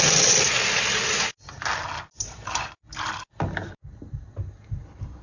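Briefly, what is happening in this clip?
Dried chickpeas rattling into a stainless-steel bowl in a sink, and tap water running into the bowl as they are rinsed by hand.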